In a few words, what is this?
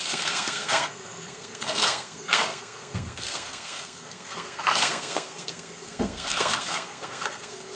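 scraping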